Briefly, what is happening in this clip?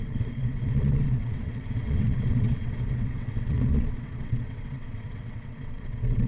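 Mini Cooper R55 Clubman being driven briskly on a winding road, heard through a GoPro mounted on the car's exterior. Wind buffets the microphone as a low rumble over the engine and tyre noise, and it swells in gusts several times.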